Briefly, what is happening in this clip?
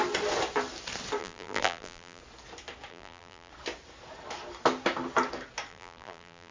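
Thin wooden slats of a roll-up folding table, strung together on elastic, clacking and knocking against each other as the tabletop is handled and unfolded. The knocks come irregularly, some in quick rattling runs.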